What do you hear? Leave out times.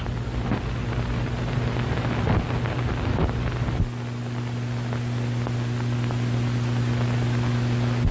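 Early sound-film soundtrack with no dialogue: a steady low hum and hiss, broken by irregular clicks and pops.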